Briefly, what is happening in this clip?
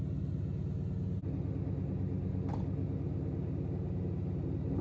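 Ford 4.6 L two-valve V8 in a Saleen Mustang, through long-tube headers, an X-pipe and Pypes M80 mufflers.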